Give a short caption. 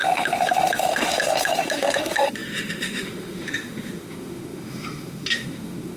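Red wine poured from a bottle into a stemmed wine glass.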